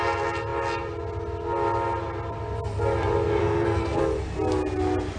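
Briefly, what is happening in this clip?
Passenger train's multi-tone air horn sounding several blasts.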